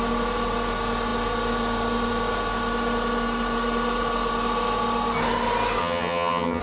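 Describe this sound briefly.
Nomura NN-32YB2 CNC lathe running through a machining cycle, with a steady motor and spindle hum.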